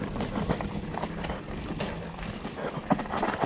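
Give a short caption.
Mountain bike descending a loose, rocky trail: tyres crunching over stones while the bike's chain, frame and suspension rattle with each hit, a continuous clatter of sharp knocks.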